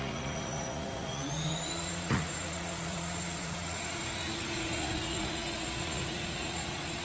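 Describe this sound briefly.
Haas EC-1600 horizontal machining center running, a high motor whine over several steady lower hums.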